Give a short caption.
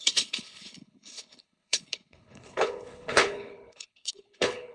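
Irregular knocks, scrapes and clatter of wood being handled in a steel fire pit.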